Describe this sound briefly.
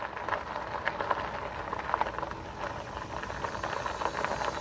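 Cicadas buzzing in the roadside vegetation.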